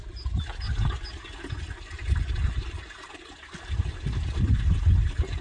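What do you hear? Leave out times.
Spring water pouring from a stone spout into a plastic bottle as it fills.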